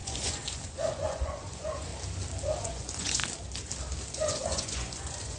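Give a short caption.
Garden hose jet spraying water onto leafy shrubs, a soft hiss and spatter on the leaves. Several short, faint calls sound now and then in the background.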